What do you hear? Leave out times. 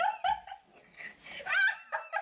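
High-pitched laughter in two bursts.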